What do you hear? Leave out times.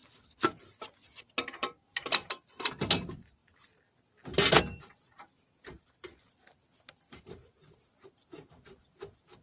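Scattered light clicks, knocks and scrapes of a new front wheel hub assembly and its backing plate being shifted against the steering knuckle while the bolt holes are lined up.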